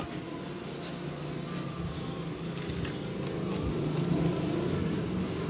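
Steady low mechanical hum of a workroom background, with a few faint clicks as the micro USB connector and multimeter test leads are handled.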